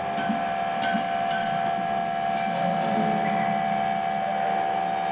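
Prepared electric guitars played through effects and amplifiers as a dense, steady drone: a loud held high tone over a lower held tone and a layer of noise and fainter tones.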